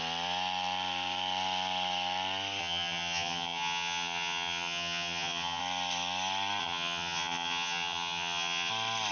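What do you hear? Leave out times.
Backpack brush cutter's small engine running at high revs without pause.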